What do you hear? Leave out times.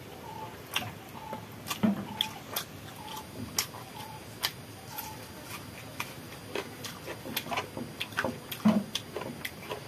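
Close-up sounds of a person eating watery fermented rice (panta bhat) by hand: quiet chewing with many small mouth clicks and smacks.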